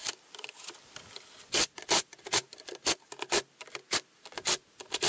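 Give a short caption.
Cordless drill running in several short trigger-pulled runs, driving bolts into a steel bracket.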